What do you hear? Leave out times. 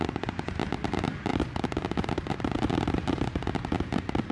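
Fireworks finale barrage: shells launching and bursting in rapid, overlapping bangs with crackle, so dense that no single shot stands apart.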